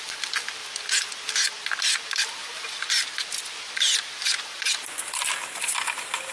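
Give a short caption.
Quick, irregular clicks and knocks of small metal hinges, screws and wooden parts being handled and fitted on a workbench.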